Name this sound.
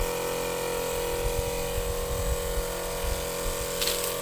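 sprayer pump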